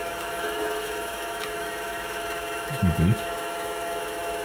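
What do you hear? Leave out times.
Apple Lisa 2/10 running with a steady hum. Short, low tones sound at irregular intervals over it.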